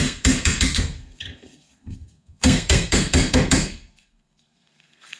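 Hammer striking a rusty John Deere mower-deck spindle held in the hand, metal on metal, tapping it apart. There are two quick runs of about seven light blows each, the second starting about two seconds in.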